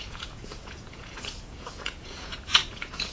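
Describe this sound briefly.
Two people chewing hot dogs in buns: faint, scattered wet mouth clicks.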